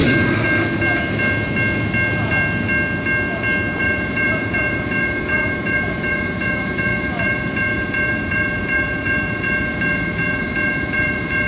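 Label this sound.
crossing bell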